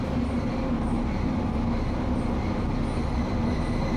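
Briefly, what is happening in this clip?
Diesel railcar heard from inside the passenger car: a steady engine drone and running noise of the wheels on the rails.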